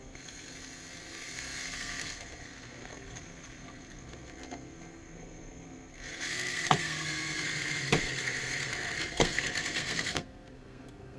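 Cordless drill driving a screw into a wooden ceiling joist. The motor whines for about two seconds, stops, then runs again for about four seconds, with a few sharp clicks in the second run.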